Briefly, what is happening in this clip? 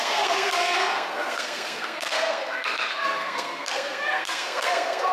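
Rink hockey play: sharp clacks of sticks striking the ball and knocking on the floor, repeated irregularly, with players' voices calling out over them.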